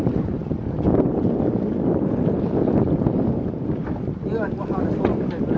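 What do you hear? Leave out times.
Wind buffeting the microphone on open water over the steady running of a boat's engine, with voices calling out briefly a couple of times.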